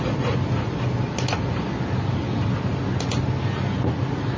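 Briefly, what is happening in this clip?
A few faint, sharp clicks, several in quick pairs: a computer mouse clicking to close windows, with small knocks from a phone being handled.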